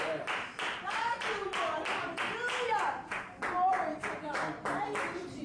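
A congregation clapping steadily in time, about three claps a second, with voices calling out over it. The clapping stops near the end.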